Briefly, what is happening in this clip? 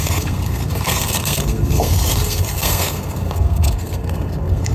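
Dry leaves and wood-chip mulch crackling underfoot as someone shuffles about, with scattered sharp clicks and a steady low rumble.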